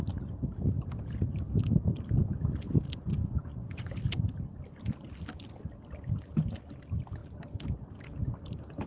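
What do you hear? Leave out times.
Sea water lapping and sloshing against the hull of a small jukung outrigger canoe, with wind on the microphone making a steady low rumble and scattered small clicks throughout.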